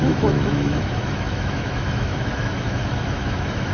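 A man's voice ends on one word in the first second, then a steady low background rumble carries on alone for about three seconds.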